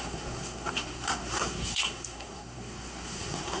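Small cardboard box being handled: a few soft clicks and scrapes as it is turned over in the hands, over a faint low hum.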